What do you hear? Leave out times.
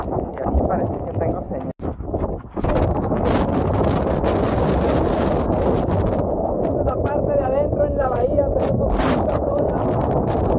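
Strong hurricane wind buffeting the phone's microphone.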